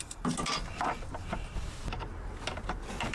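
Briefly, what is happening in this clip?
Irregular light metallic clicks and clinks as a brass battery terminal clamp is handled, fitted onto a car battery post and its bolt worked with a hand tool.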